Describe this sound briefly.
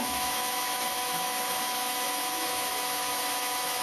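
Star SV32J CNC Swiss-type lathe running under power: a steady whir and hum of its motors.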